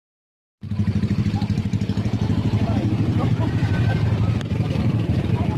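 A vehicle engine running close by, a fast steady low pulsing that cuts in suddenly about half a second in, with faint crowd voices behind it.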